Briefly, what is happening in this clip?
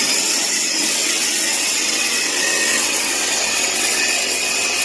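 Angle grinder cutting through a steel padlock on a storage-unit door. It runs steadily under load, a loud whine over a grinding hiss.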